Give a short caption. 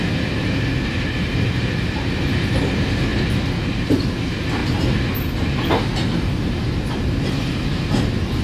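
Cabin sound of an electric express train running at speed through a tunnel: a steady rumble of wheels on rail with a thin, steady high whine and a few light clicks.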